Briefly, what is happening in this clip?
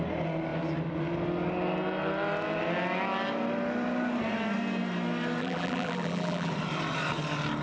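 Three Focus midget race cars lapping an oval, their four-cylinder engines revving up along each straight and dropping off into the turns.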